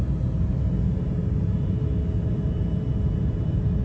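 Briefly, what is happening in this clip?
Cabin noise of an Embraer 175 lifting off and climbing at takeoff power: the steady, loud rumble of its two CF34 turbofan engines and rushing air, with a steady hum over it.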